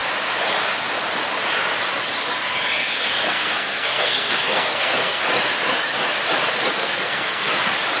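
A pack of 1/8-scale electric off-road RC buggies racing off the start on a dirt track: a steady hiss of tyres and motors, with higher whines swelling now and then as cars pass.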